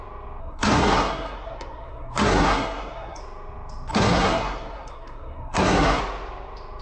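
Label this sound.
pistol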